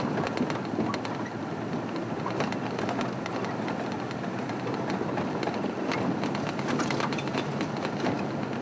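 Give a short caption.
Open safari vehicle driving along a rough dirt track: steady engine and road noise, with many small rattles and knocks from the bumpy ride.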